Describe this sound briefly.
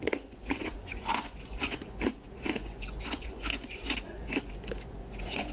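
Crushed ice crunching and crackling in a dense run of sharp clicks, with a plastic zip-lock bag crinkling as a hand rummages through the ice.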